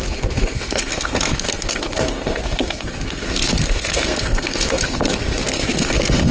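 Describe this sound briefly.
Commencal Meta AM V4 mountain bike ridden over loose, stony dirt trail: continuous tyre rumble and crunch on gravel, with frequent clicks and knocks from the bike rattling over rocks.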